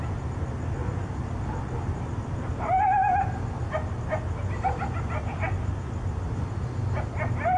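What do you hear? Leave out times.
Coyotes contact calling.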